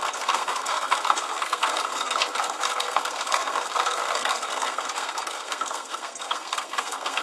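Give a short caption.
Water trickling out of a drainpipe and splashing onto wet pavement: a steady, dense run of tiny splashes with no deep sound.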